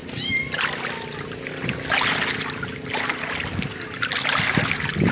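Wind buffeting the microphone over small waves lapping in shallow water at the shoreline, with a stronger gust near the end.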